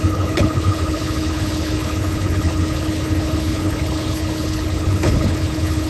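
Steady low mechanical hum with a faint held tone, and two faint clicks, one about half a second in and one near the end.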